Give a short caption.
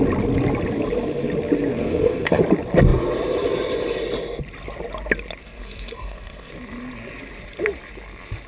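Underwater bubble noise from a scuba diver's exhaled breath, rushing and gurgling past the camera.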